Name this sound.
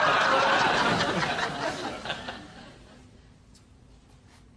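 audience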